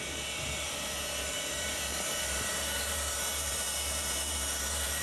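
Steady buzzing drone of an interactive sound installation, dense with hiss and many held tones, starting abruptly, swelling in the middle and easing near the end.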